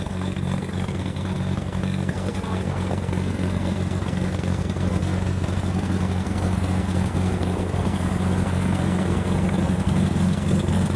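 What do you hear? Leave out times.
Boeing B-29 Superfortress's four radial engines droning steadily in flight, growing gradually louder as the bomber comes in low on its landing approach.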